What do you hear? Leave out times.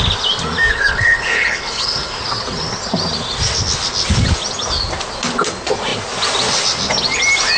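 Small birds chirping and singing throughout.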